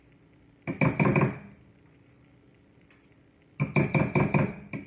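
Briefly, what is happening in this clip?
Metal fork and spoon clinking and scraping against a ceramic bowl while herb butter is stirred and scraped off the utensils. It comes in several bursts of quick tapping with quiet gaps between.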